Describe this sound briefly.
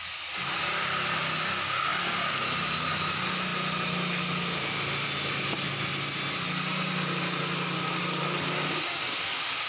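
Workshop machinery running steadily with a constant whine over a low hum.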